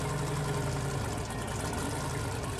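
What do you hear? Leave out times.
A 1955 Chevy twin-turbo pro street drag car's engine idling steadily.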